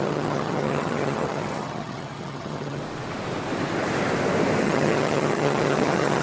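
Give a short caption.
Ocean surf breaking and washing up a sandy beach: a continuous rush of white water that swells and eases as each wave comes in.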